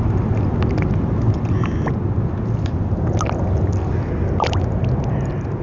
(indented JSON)
{
  "title": "Sartrouville, France - Seine river",
  "date": "2016-09-23 20:00:00",
  "description": "Sound of the Seine river flowing, on a quiet autumn evening.",
  "latitude": "48.95",
  "longitude": "2.17",
  "altitude": "19",
  "timezone": "Europe/Paris"
}